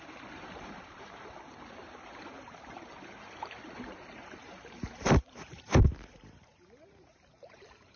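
River water rushing steadily, with two loud thumps about half a second apart a little past the middle; the water sound then drops away.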